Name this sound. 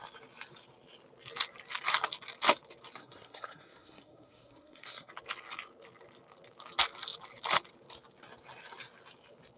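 foil wrapper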